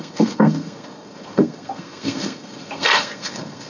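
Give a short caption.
Fishing net being hauled by hand over a boat's gunwale: irregular swishes, rustles and knocks as the wet mesh and its lines drag over the side.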